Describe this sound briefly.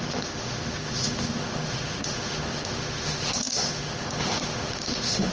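Scattered light clicks and taps from beagles playing with a ball on a hard tiled floor.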